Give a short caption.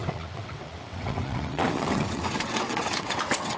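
Camper van engine running, growing louder.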